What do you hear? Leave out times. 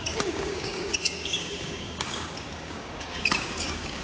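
Badminton rally: irregular sharp smacks of rackets hitting the shuttlecock.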